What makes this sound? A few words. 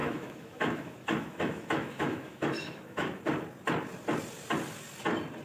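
hammer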